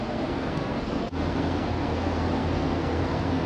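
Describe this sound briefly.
Steady rushing noise of a ferry under way, wind and sea with a low hum beneath, shifting slightly in level at a few cuts between shots.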